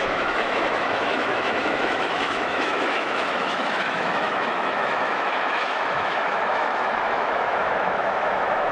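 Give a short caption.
LNER A4 Pacific three-cylinder steam locomotive 60019 Bittern hauling a train of coaches at speed, approaching and passing.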